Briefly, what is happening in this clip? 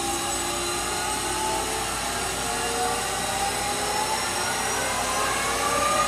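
The sound module of an RC Terex Finlay rock crusher model playing its simulated engine start-up through a small speaker: a whirring machine hum that slowly winds up, its pitch rising steadily and getting a little louder.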